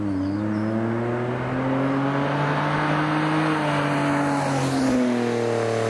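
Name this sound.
car exhaust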